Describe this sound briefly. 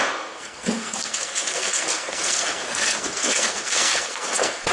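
Shotgun shots fired in quick groups while the shooter works through a practical-shooting stage.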